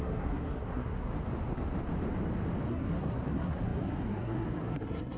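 Wind rushing and buffeting over the microphone of a 125 cc scooter ridden at speed, with the scooter's engine and road noise underneath. The sound changes abruptly near the end.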